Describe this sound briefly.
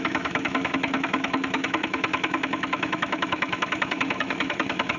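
An engine runs steadily and loudly.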